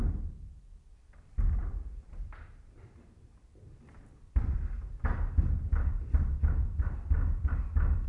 training on stilts in theatrical stage